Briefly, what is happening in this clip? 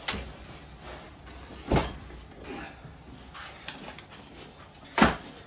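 Knocks and light clatter of a suitcase and backpack being handled.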